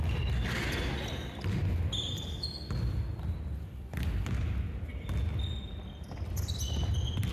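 Basketball game on an indoor court: the ball bouncing in repeated low thuds, with short high squeaks and players' voices in the background.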